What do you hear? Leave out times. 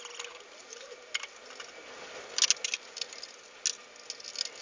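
Benchtop mill-drill drilling holes in a metal base plate.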